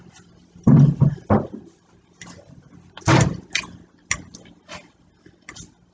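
Eating at the table: a metal fork clicking and scraping on a plate, with a few short, low mouth sounds about half a second in.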